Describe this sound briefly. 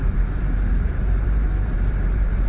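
Inside a moving double-decker bus: a steady low engine rumble and road noise heard from the upper deck, with no sudden events.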